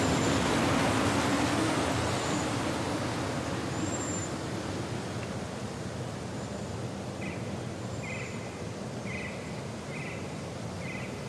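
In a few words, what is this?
stream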